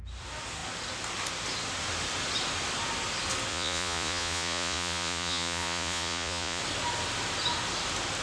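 A steady, even rushing noise, with faint short chirps every second or two.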